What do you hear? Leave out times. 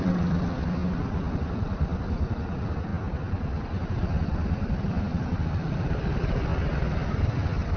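Motorcycle engine running while riding in road traffic, with a steady low hum and road noise.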